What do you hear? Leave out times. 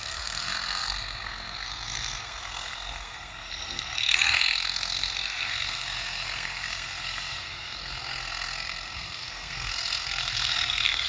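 Al-Ghazi 65 hp tractor's diesel engine running under load while pulling a tillage implement through the soil, a steady hum that swells louder several times.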